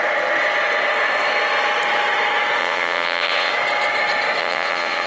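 O-scale model diesel locomotive running past with its train, a steady, loud engine-like drone with no breaks.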